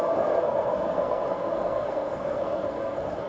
naplouse - apel à la prière
pendant le tournage de l'attentat film de ziad doueri
אזור יהודה והשומרון